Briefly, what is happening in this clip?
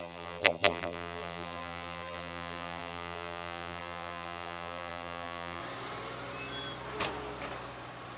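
Caterpillar excavator and MAN tipper truck diesel engines running steadily, with the excavator's engine and hydraulics rising and falling in pitch as it works.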